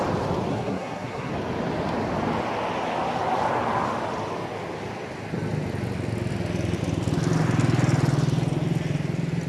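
Motor vehicles passing on a road: one swells and fades about three and a half seconds in, and a louder engine passes about seven and a half to eight and a half seconds in.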